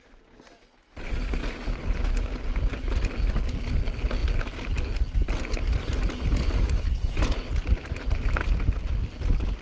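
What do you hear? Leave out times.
Mountain bike riding fast over rocky, gravelly desert singletrack: tyres crunching over rock and loose stones and the bike rattling, with heavy wind buffeting on the microphone.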